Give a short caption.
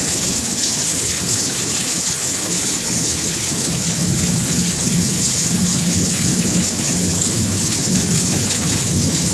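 Thunderstorm: steady rain hissing.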